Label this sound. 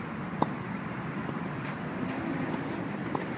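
ambient noise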